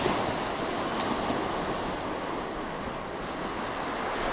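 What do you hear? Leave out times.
Heavy ocean surf.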